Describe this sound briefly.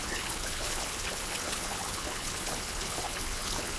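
Steady rain falling, a hiss dotted with many small drop ticks, with water dripping off the edge of the house roof.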